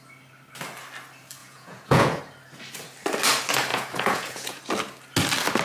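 A single thud about two seconds in, then a large plastic bag of frozen gyoza crinkling and crackling as it is handled.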